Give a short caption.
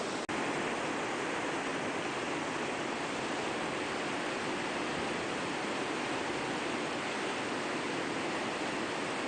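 Whitewater river rapids rushing, a loud steady wash of churning water.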